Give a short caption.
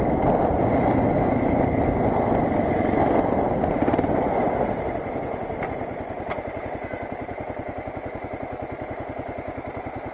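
Suzuki DR 600's air-cooled single-cylinder four-stroke engine running under way with steady wind rush.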